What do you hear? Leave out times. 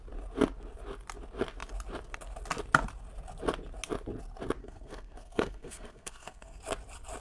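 Close-up biting and chewing of a block of frosty white ice: a dense, crisp crackling and crunching.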